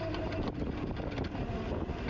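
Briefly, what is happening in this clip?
Engine of a vehicle driving off-road over a heavy, constant low rumble.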